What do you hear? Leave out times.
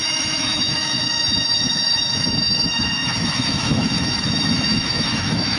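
Cicada chorus in the forest trees.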